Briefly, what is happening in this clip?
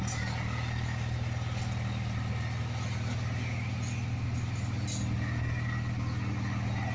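Steady low engine drone, holding the same pitch throughout, with a few faint clicks over it.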